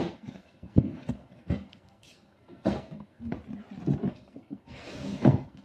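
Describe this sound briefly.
A large cardboard box being opened by hand: irregular knocks, bumps and rustles of the cardboard.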